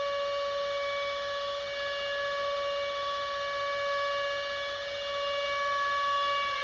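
Air-raid siren holding a steady note, its pitch starting to fall near the end.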